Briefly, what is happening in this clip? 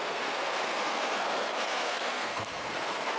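Small sea waves breaking and washing up a sandy beach.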